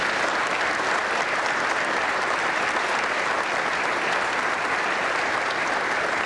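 A large audience applauding, with steady, sustained clapping.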